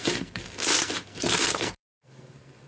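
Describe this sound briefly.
Hands squishing and kneading slime.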